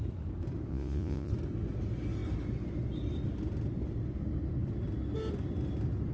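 Car driving on the road: steady low engine and road rumble, with a brief vehicle horn toot about five and a half seconds in.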